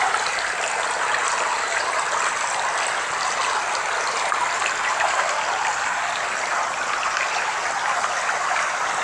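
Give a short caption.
Shallow desert creek trickling steadily over cobbles, faint.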